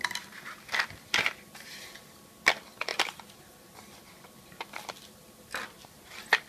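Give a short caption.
Stiff plastic blister packaging and its cardboard backing being pulled apart and handled to free a small pair of craft scissors. It makes irregular crackles, snaps and clicks.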